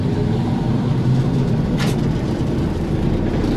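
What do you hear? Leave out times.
ZiU-682G trolleybus running along a road: a steady hum with road noise and a few sharp clicks and rattles.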